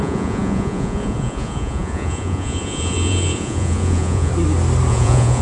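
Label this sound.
traffic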